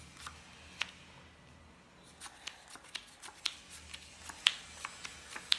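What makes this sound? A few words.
playing cards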